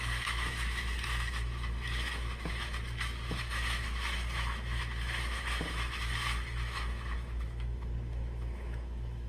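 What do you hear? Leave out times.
Folded paper slips rustling as a hand stirs them around in a glass bowl, with a few faint clicks.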